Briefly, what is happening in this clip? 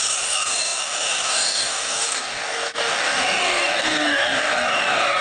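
Evolution Rage4 185 mm multi-material chop saw running.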